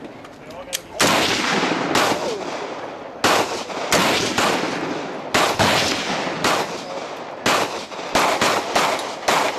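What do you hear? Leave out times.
Rifle shots on an open range, each with a long echo.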